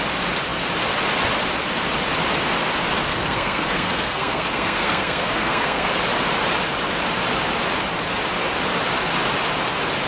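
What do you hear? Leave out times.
Rain mixed with small hail falling steadily on the ground and pavers, an even, unbroken wash of noise.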